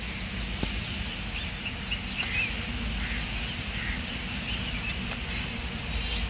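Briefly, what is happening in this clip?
Outdoor ambience.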